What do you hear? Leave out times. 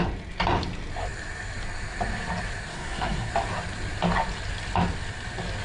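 Wooden spoon stirring chunks of fried aubergine, olives and celery in tomato sauce in a frying pan, with soft knocks and scrapes against the pan.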